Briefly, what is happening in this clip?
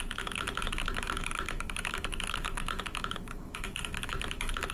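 Continuous typing on a GMMK Pro mechanical keyboard with a brass plate, lubed Zykos tactile switches and ePBT PBT keycaps: a dense, steady clatter of keystrokes.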